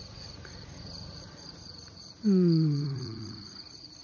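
Night insects chirping steadily, a high pulsed trill repeating about four times a second. About two and a half seconds in, a man's voice makes a loud, drawn-out sound that falls in pitch and lasts over a second.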